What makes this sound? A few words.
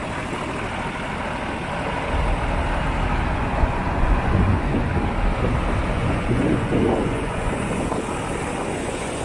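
tractor engine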